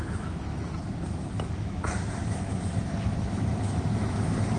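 Steady low outdoor rumble, with a faint click about two seconds in.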